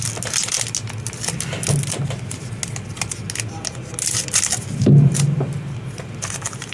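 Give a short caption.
Foil Magic: The Gathering booster pack wrapper crinkling in the hands, snipped open with scissors and pulled apart, in scattered bursts of crackle and tearing.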